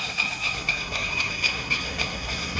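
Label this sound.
tropical kingbird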